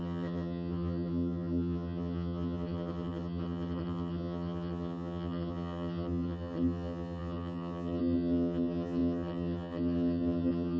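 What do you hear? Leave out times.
KTM 300 two-stroke dirt bike engine running at trail speed, its pitch rising and falling again and again as the throttle is opened and rolled off, over a steady rush of wind and tyre noise.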